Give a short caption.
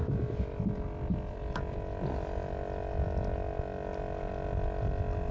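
A steady motor hum under a few knocks and thumps.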